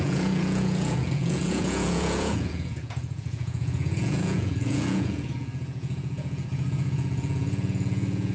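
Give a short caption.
ATV engine running, its revs rising and falling a few times.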